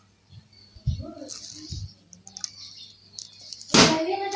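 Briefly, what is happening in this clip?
Plastic shrink-wrap on VHS cassette boxes crinkling as they are handled, with a few sharp knocks as the boxes are set down on a tiled floor.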